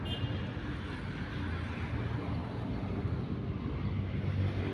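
Street traffic: a motor vehicle engine running with a steady low hum.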